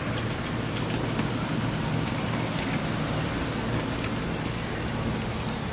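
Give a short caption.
N scale model trams running on their track: a steady whirr of small electric motors with light, irregular clicking and crackle from the wheels on the rails.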